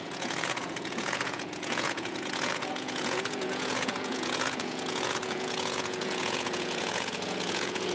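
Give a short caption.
Supercharged drag-racing V8 engines, loud: first a rough full-throttle run that surges in waves.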